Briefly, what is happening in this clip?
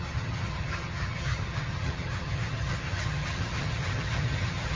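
Freight train of boxcars and tank cars rolling past.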